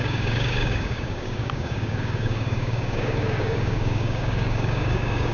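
Motorcycle engine running at a steady speed on the road, a low hum under an even rush of wind and road noise, with one brief click about one and a half seconds in.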